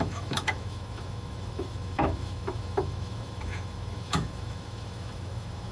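Several short, sharp clicks and light clunks from the tonearm and cue lever of a Technics SL-1500 direct-drive turntable being worked by hand as the arm is moved off its rest and over the platter. The loudest click comes a little after one and a half seconds in, and another sharp one comes about four seconds in.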